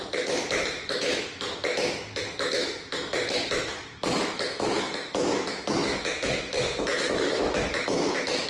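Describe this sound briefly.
Tap dancing on a hardwood floor: a fast, continuous run of sharp taps and shuffles from tap shoes, with a few brief breaks.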